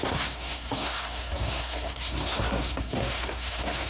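A hand in a plastic glove tossing raw beef cubes in flour in a metal bowl: soft, irregular rustling and crinkling of the glove, with light pats and taps.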